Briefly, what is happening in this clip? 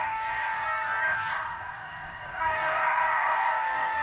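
HO-scale EMD SD40-2 model's onboard sound system blowing a multi-chime air horn in the grade-crossing pattern: long, long, short, long. After the horn it plays a steady diesel engine running sound that grows slowly louder as the locomotive approaches.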